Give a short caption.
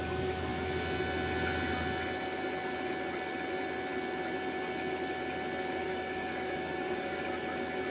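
Fieldpiece VP85 two-stage vacuum pump running steadily, pulling a deep vacuum of about 350 microns on an empty refrigerant recovery tank.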